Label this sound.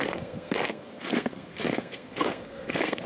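footsteps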